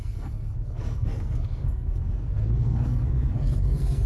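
Toyota Tacoma pickup driving, heard from inside the cab as a low rumble of engine and road noise that grows louder as the truck gets moving.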